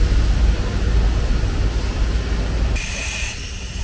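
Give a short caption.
JNR Class 8620 steam locomotive No. 8630 letting off steam.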